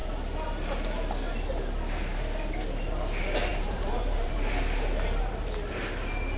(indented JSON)
{
  "title": "London, UK - Outside Dalston Kingsland station, 18 June 2016",
  "date": "2016-06-18 15:15:00",
  "latitude": "51.55",
  "longitude": "-0.08",
  "altitude": "22",
  "timezone": "Europe/London"
}